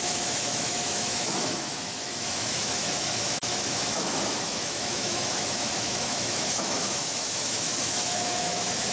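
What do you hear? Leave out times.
Sheet-metal cut-to-length line running.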